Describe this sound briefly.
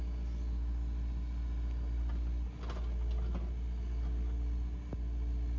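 Yanmar mini excavator's diesel engine running steadily, its note shifting several times as the hydraulics lift and set a large rock with the bucket.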